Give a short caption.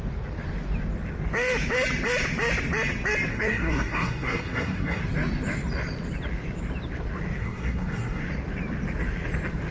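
A mallard hen giving her falling quack series.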